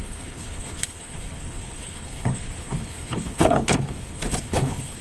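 Fishing rods and gear knocking and clattering against a wooden boat: a sharp click about a second in, then a run of short knocks over the next few seconds.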